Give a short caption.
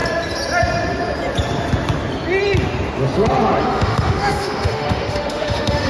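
A basketball being dribbled and bouncing on a hard tiled floor during a game, with players' and spectators' voices calling out over it in a large, echoing hall.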